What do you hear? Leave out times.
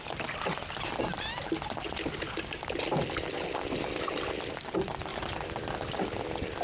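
Water lapping and slapping against the hull of a small wooden rowing boat, with irregular light knocks and clicks over a low steady rumble.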